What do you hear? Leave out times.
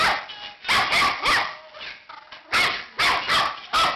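Border terrier puppy barking repeatedly: about a dozen sharp, high barks in quick runs of two or three.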